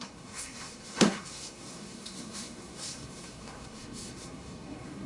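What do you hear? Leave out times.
A hand rubbing and smoothing a paper sheet flat.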